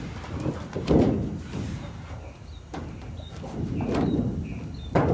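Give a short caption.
Sheet-metal pool wall repair panel being handled and pushed into place against the pool wall: a string of irregular thuds, knocks and scrapes.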